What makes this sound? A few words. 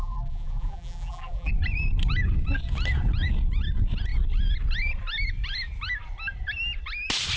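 coyote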